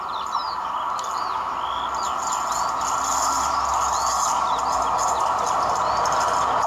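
A ČD Cargo class 753.7 diesel locomotive running light and approaching, its steady hum and low engine drone growing louder, with a few sharp clicks near the end. Songbirds chirp over it throughout.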